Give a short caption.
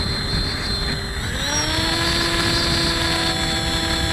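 Motor and propeller of a Hobbyking Breeze FPV model plane whining in flight, heard from its onboard camera, with air rushing over the camera.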